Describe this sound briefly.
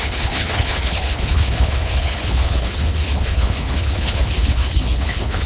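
Sandpaper rubbed back and forth by hand over the cut edge of a C5 Corvette's composite body panel, a rapid scraping with a few brief pauses.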